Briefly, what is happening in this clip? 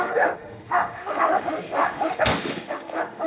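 German Shepherd barking rapidly and continuously on the leash at an approaching decoy during protection work.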